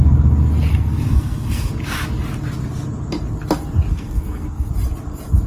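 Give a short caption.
A few faint sharp metal clicks.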